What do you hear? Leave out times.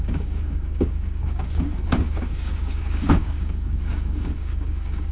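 Picture frames and cardboard boxes being handled while packing, with scattered clicks and knocks.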